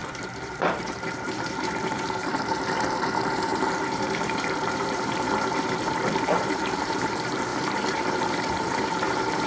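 Mutton curry bubbling and sizzling faintly in ghee in a pot as the meat and masala are browned. A single sharp tap about half a second in.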